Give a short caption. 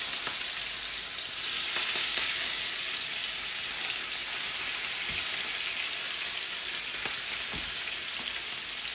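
Rohu fish steaks, rubbed with turmeric and salt, sizzling steadily as they fry in hot oil in a pan, with small crackles.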